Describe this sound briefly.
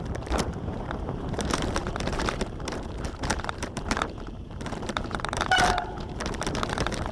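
Mountain bike ridden down a dirt singletrack, heard from a camera on the rider: steady wind noise on the microphone and tyre rumble, with constant rattling and clicking from the bike over the bumps and a few short squeaks.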